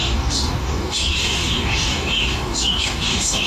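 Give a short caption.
Songbirds chirping busily, many short high calls in quick succession, over a low steady rumble.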